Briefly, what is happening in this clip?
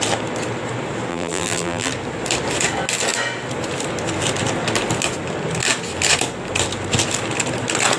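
Plastic courier mailer bag being crumpled and torn open by hand: a long run of irregular crackles and crinkles.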